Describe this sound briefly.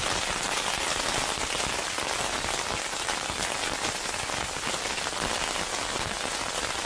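Steady rain, a dense patter of countless small drop impacts on a surface with no let-up.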